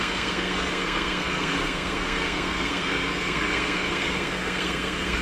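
Hot-air rework gun of a Quick 861DW station blowing steadily onto the board to heat the solder: an even rushing hiss with a low hum under it.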